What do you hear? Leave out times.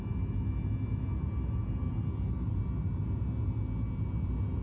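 Cabin noise of a Boeing 737 MAX 8 beside its CFM LEAP-1B engine during climb-out: a loud, steady engine and airflow drone with a few faint steady whining tones above it.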